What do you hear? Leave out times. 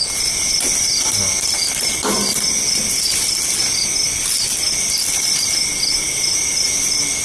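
Insects chirring steadily at several high pitches, one with a fast pulsing chirp, with a few light knocks.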